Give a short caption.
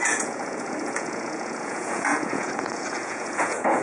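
Metal ladle and chopsticks clinking and scraping against a wide metal hot pot as food is stirred and added, a few separate clinks over a low, steady hiss.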